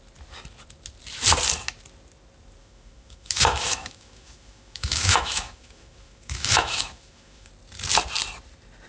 Sound of someone who is cutting vegetables (chicory). Sound recorded with a ZOOM H4N Pro.
Son de quelqu’un qui coupe des légumes (endive). Son enregistré avec un ZOOM H4N Pro.